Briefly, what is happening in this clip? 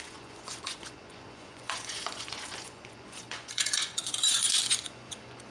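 Plastic spoon stirring a thick mashed-potato mixture in a glass bowl, with scattered light clicks and scrapes against the glass.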